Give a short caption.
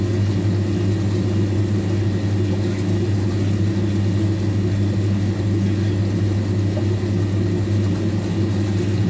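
Old washing machine's motor running with a steady low hum that does not change.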